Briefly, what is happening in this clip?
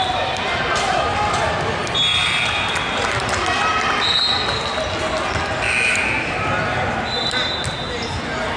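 Basketball bouncing and sneakers squeaking in short bursts on a hardwood gym floor during a game, under steady spectator chatter in a large hall.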